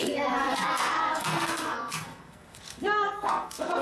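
A group of young children's voices together with hand claps. The sound dips briefly past the middle, then one child's voice rises clearly about three seconds in.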